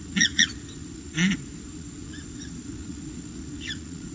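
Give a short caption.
Peregrine falcon calling close by.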